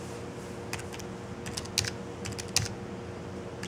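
Typing on a Belkin Bluetooth keyboard for the iPad Mini: irregular key clicks starting about a second in, some strokes louder than others.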